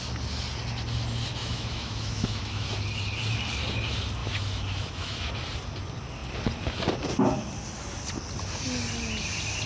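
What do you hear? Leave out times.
Backyard ambience: insects chirping in repeated bursts over a steady low hum.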